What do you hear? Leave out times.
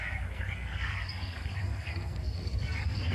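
Engine of an open safari 4x4 running as it drives closer, a low rumble growing steadily louder.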